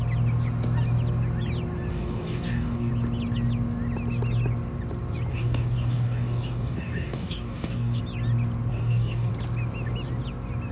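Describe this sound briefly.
Chickens clucking and cheeping in a pen, many short high chirps throughout, over a steady low hum.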